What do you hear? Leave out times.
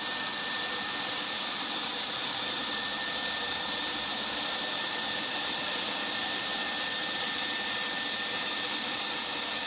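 Dual HSD router spindles of a CNC router running at high speed while routing aluminium composite panel: a steady high whine over a loud hiss of cutting.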